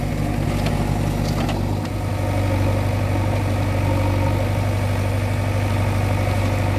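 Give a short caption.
Diesel engines of a Swaraj tractor and a JCB 3DX backhoe loader running steadily.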